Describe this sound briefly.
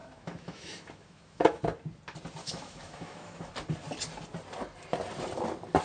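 Cardboard boxes and packing peanuts being handled.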